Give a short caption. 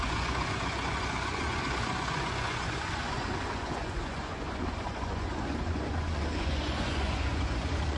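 Allis-Chalmers 6080 tractor's 93 hp diesel engine running steadily as the tractor is driven slowly.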